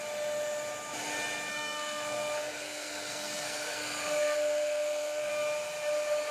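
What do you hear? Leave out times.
CNC router spindle running and its bit cutting into a wooden door panel: a steady motor whine over a hiss of cutting.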